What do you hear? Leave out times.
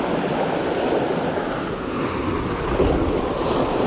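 Waves breaking and washing over the jetty's boulders, a steady rushing surf, with wind buffeting the microphone.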